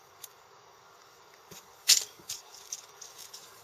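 Small clicks and taps from handling a needle and braided line at a table: one sharp click about two seconds in, then a few fainter ticks.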